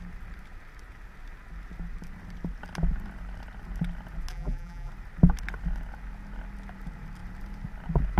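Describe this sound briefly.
Underwater ambience heard through a camera housing on a speargun.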